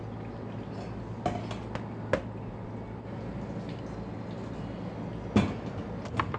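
Clinks and knocks of dishes and utensils in a restaurant kitchen: a few sharp strikes about one and a half seconds in and another cluster near the end, over a steady low hum.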